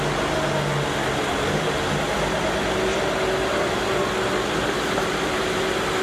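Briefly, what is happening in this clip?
International 4900 diesel truck engine running steadily, powering the hydraulics as the Altec bucket-truck boom is lowered.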